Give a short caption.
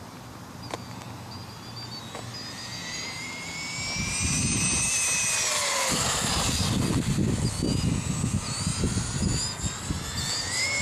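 Traxxas Mini Revo RC truck with a Mamba Max 5700kv brushless motor making two high-speed passes. Each time its high whine climbs as it accelerates.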